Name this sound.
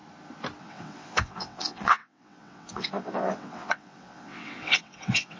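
computer mouse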